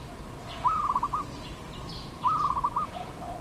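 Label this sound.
dove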